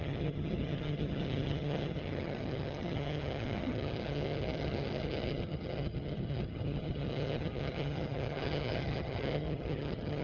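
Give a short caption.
Steady rush of wind on the microphone at speed, over the rumble of a drift trike rolling fast down an asphalt road.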